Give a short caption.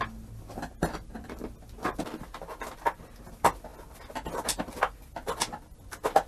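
Scattered clinks and knocks of tools and small hardware as a Harley-Davidson Tour-Pak luggage box is taken apart.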